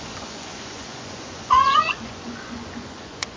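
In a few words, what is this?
cat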